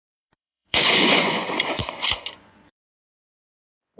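A sudden loud rush of rustling and crashing noise about a second in, with a hunting rifle shot as its loudest crack about two seconds in and a second sharp crack just after.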